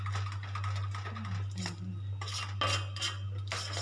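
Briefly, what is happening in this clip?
Steel spoon stirring thickened phirni in a stainless steel pan, scraping and clinking against the pan in quick, irregular strokes as ground dry fruits are mixed in.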